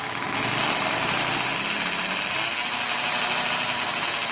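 Tuned 116cc two-stroke drag bike engines running at the start line: a high-pitched buzz held at fairly high revs, with small rises and falls in pitch.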